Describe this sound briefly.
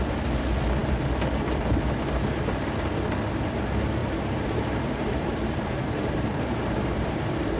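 Steady low rumble inside a car's cabin as it drives through heavy rain on a flooded road: engine and tyre noise mixed with rain on the car's body and windscreen.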